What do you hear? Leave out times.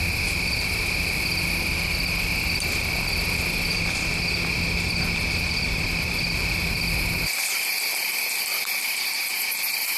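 Insects chirping steadily in a constant high chorus.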